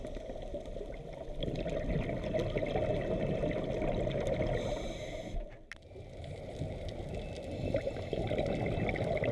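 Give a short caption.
Underwater water noise with a scuba diver's breathing through the regulator.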